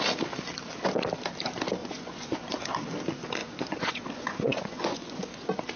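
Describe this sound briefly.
Close-up eating of an Oreo cream cake: wet chewing and smacking, with irregular crunches of Oreo cookie and sharp mouth clicks throughout. A faint steady hum sits underneath.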